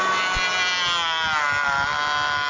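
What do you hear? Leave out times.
POPOMAN TECCPO 18 V cordless twin-blade planer spinning up and planing a wooden beam at its 1.5 mm maximum cut depth: a steady high motor whine whose pitch sags as the blades bite.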